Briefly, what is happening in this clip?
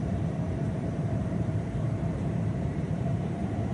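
Airliner cabin noise heard from a window seat: a steady low rumble of jet engines and airflow with a faint steady tone.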